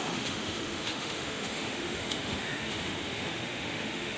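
Steady rush of fast-flowing, turbulent canal water, with a few faint splashes from a person swimming in it.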